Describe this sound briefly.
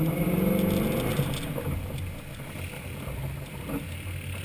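Lifted Chevy Avalanche's V8 with a Flowmaster exhaust pulling the truck through sand, its note rising in several surges of throttle, heard from a camera mounted on the hood.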